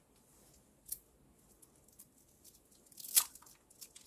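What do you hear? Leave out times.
Aged compressed pu-erh tea brick being pried apart and crumbled by hand: a run of short, dry crackles.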